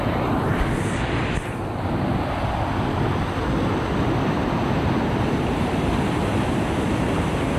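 Floodwater rushing over rocks and rapids in a swollen river: a steady, loud rush of water.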